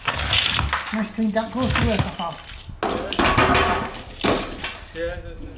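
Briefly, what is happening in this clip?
Steel wrecking bar prying old bricks off a course bedded in hard 3-to-1 sand-cement mortar: irregular sharp clinks of steel on brick, scraping, and brick and mortar pieces breaking loose and clattering.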